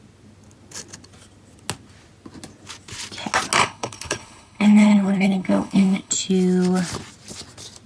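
Craft-paper handling: a couple of soft clicks, then rustling and a sharp snap of sticker paper or tape as a Slice ceramic cutter trims at the page edge. In the second half a woman hums three short, steady held notes.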